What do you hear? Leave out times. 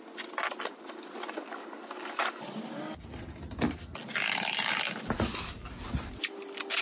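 Cardboard being handled and cut with scissors: scattered rustles, scrapes and snips.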